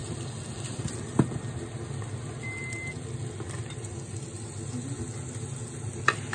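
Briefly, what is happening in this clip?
Egg omelette cooking gently in a rectangular tamagoyaki pan, a faint sizzle over a steady low hum, with a few light knocks.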